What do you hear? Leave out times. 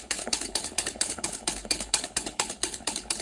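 Wire balloon whisk beating eggs and sugar in a glass bowl by hand.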